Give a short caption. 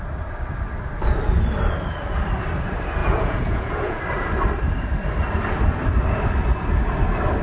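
Mitsubishi F-2B fighter's single F110 turbofan during a landing and rollout.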